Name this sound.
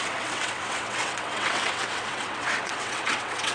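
bubble wrap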